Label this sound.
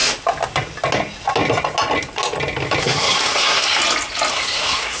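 pouring liquid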